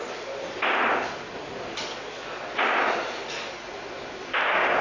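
Three sharp knocks about two seconds apart, each dying away within half a second, with a couple of fainter ticks between them.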